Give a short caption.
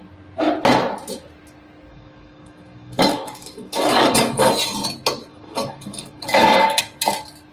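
A length of rectangular steel tube handled on a steel workbench: a series of metal clanks and knocks as it is picked up, turned over and set down, with some scraping and rattling between.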